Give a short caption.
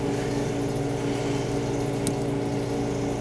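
A steady low machine hum with a fixed pitch runs throughout.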